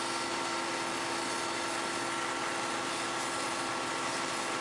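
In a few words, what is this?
hydraulic power pack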